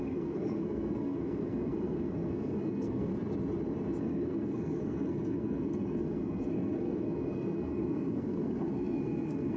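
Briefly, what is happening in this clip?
Boeing 737 MAX 8 airliner cabin noise: the steady rush of its CFM LEAP-1B engines and airflow.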